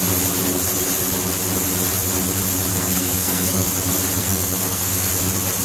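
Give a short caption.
Flowing-water ultrasonic cleaning rig running: a steady machine hum made of several low tones, under a constant hiss, as water streams over a stainless steel tray.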